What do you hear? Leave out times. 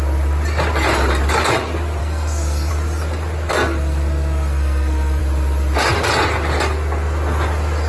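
Kobelco hydraulic excavator's diesel engine running steadily, with repeated clanks and knocks from the bucket and boom as it digs into and works a heap of soil.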